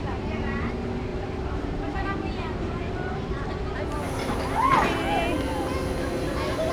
Soundscapes > Other
250805 194455 Kids enjoying the Drop Tower
Kids enjoying the drop tower. Recorded in August 2025, at the outdoor area of Mall Of Asia (manila, Philippines), with a Zoom H5studio (built-in XY microphones). Fade in/out applied in Audacity.
ambience, amusement, atmosphere, children, drop-tower, fairground, field-recording, fun, funfair, funny, kids, laugh, laughing, Manila, Philippines, scream, screaming, shout, shouting, soundscape, teen-agers, yell, yelling